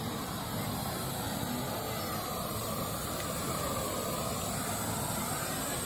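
Steady, loud rushing noise of a large wood-and-brush bonfire flaring up as it is lit with a gas torch.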